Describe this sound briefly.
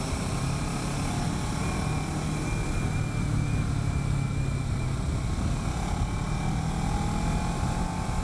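2011 Kawasaki Ninja 650's parallel-twin engine running at moderate, steady revs on the move.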